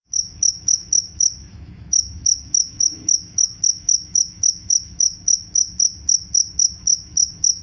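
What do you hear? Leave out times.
Male two-spotted field cricket (jangkrik kalung) chirping by rubbing its raised wings together.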